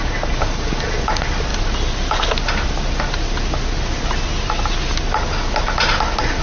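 Budgerigar preening: faint, scattered clicks and rustles of its beak working through its feathers, coming in a few short clusters, busiest past the middle.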